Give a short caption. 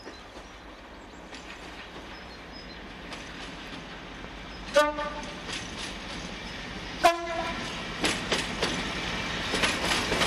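Diesel locomotive approaching and passing, its engine and wheel noise growing steadily louder.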